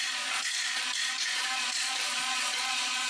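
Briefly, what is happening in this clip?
Small plastic balls clattering down a plastic water marble-run slide, many quick clicks and rattles over water pouring and splashing into the basin.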